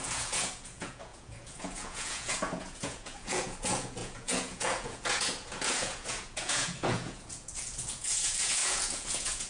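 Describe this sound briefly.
Trading card packs being torn open and handled by hand: wrappers crinkling and ripping, and cards shuffling.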